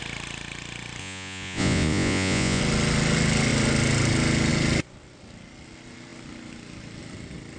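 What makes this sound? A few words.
snowblower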